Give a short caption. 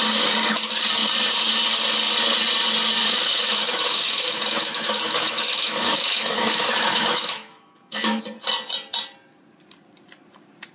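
Cordless drill turning a 7/8-inch step bit through the stainless steel wall of a beer keg, cutting with a steady high whine in several long runs separated by short pauses.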